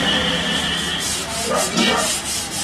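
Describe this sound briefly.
A kitchen knife chopping ridge gourd on a wooden chopping block.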